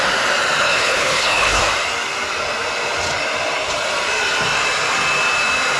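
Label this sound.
hair dryer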